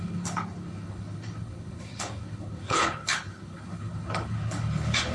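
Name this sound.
hydraulic press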